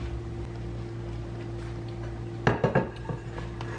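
A ceramic plate set down on a kitchen counter: one sharp clink about two and a half seconds in, then a few lighter knocks, over a steady low hum.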